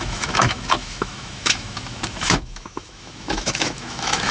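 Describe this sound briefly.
Repeated clicks and knocks of a BMW 3 Series coupe's plastic interior trim being handled: dashboard and console compartment lids and the sun visor's vanity mirror cover opened and closed.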